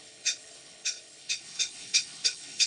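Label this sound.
model steam engine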